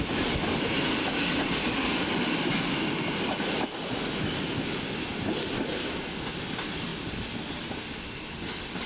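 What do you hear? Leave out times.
Departing passenger train hauled by an ET22 electric locomotive, its coaches rolling past with wheels clacking over the rail joints.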